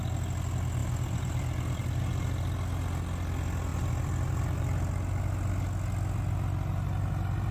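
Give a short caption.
Swaraj tractor's diesel engine running under heavy load, pulling a trolley loaded with logs through soft mud.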